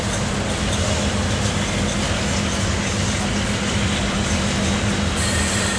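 Norfolk Southern freight train's empty double-stack well cars and autoracks rolling past with a steady rumble of steel wheels on the rails.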